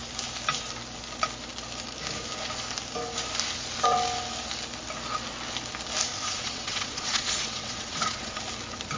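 Creamed spinach sizzling in a cast-iron skillet while a metal fork stirs and presses it, the tines clicking and scraping against the pan now and then.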